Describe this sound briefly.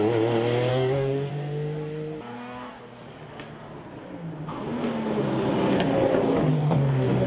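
Rally car engines at full throttle on a stage road. One car accelerates past.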